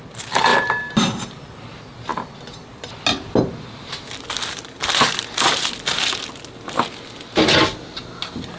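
Plastic cling wrap crinkling and tearing as it is pulled and pressed over a glass bowl, with a few sharp clicks and knocks of handling.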